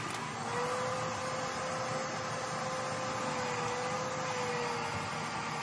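Hair dryer blowing air into an inflatable pool's valve: a steady rush of air, with a thin steady whine over it for most of the time that fades out near the end.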